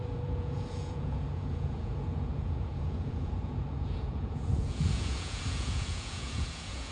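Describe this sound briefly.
Eidan 7000 series subway train heard from inside the car: a low rumble.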